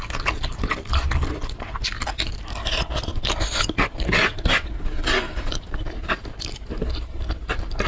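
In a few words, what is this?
chewing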